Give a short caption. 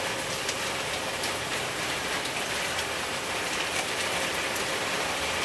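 Garden sprinkler spray falling steadily on tree leaves, a continuous rain-like hiss.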